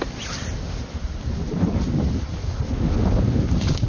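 Wind buffeting the microphone, a low rumble that grows louder, with a few brief knocks and rustles near the start as someone climbs over a wooden stile.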